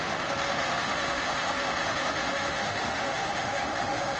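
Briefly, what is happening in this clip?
550-horsepower Caterpillar diesel engine of a tub grinder starting: a faint hum.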